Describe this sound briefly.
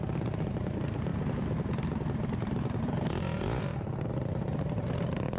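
Mini bike engines running.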